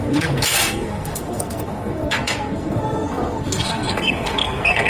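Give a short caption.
Cutlery clinking now and then against a tabletop over quiet room sound.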